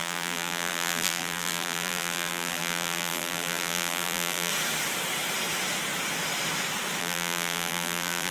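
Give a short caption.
Ready-mix concrete mixer truck's diesel engine running steadily as it drives the drum during the pour.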